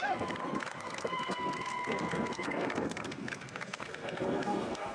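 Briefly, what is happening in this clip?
Applause: many hands clapping in a dense, continuous patter.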